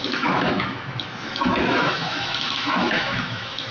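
Computer keyboard keystrokes: a few scattered, irregular clicks as a line of code is edited.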